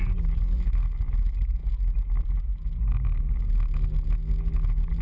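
Off-road 4x4's engine running under load on a dirt trail, a heavy low rumble whose pitch rises and falls as the throttle changes.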